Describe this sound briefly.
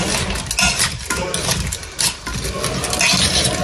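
A white plastic fork stirring shrimp around a square copper-coloured pan, scraping and tapping against the pan irregularly.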